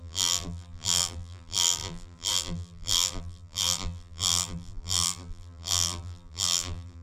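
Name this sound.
ratchet wrench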